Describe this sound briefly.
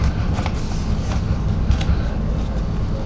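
A sheet of paper being folded and creased by hand into a paper airplane: scattered short rustles and crisp clicks, over a steady low hum.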